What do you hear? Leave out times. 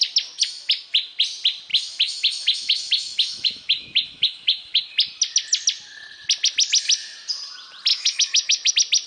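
Ciblek kristal (bar-winged prinia) singing continuously.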